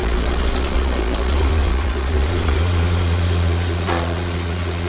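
Diesel engine of a large water tanker truck running steadily at low revs, a constant low drone.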